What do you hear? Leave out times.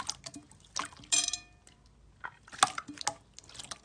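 Hands squeezing and kneading slime in a bowl.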